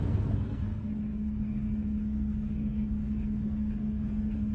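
Steady road and engine rumble heard from inside a moving vehicle's cabin, with a steady low hum joining about a second in.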